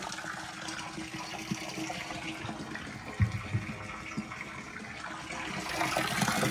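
Heavy stream of water pouring into a horses' water trough as it fills: a steady splashing rush that grows louder near the end.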